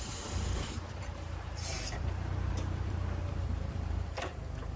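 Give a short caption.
Forklift engine running steadily as the truck is driven and its mast worked.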